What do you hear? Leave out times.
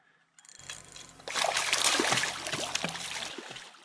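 A hooked lake trout thrashing and splashing at the surface close to shore while being played on a rod.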